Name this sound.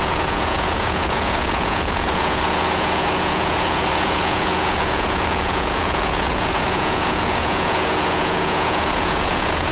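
aircraft engine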